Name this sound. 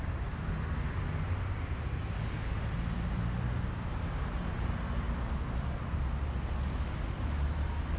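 vehicle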